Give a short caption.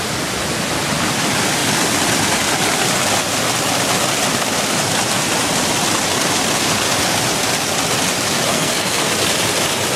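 Waterfall rushing steadily.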